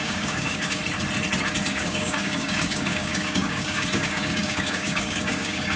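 Steady rushing of running water, unchanging throughout.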